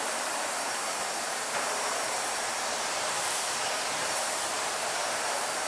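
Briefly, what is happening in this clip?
Vacuum cleaner running steadily: an even rushing hiss with a thin steady whine through it, and a few faint knocks.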